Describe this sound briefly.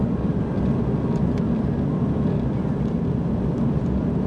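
Cabin noise inside an Airbus A330 as it rolls along the ground: the jet engines and cabin air run as a steady, low rumble that neither rises nor falls.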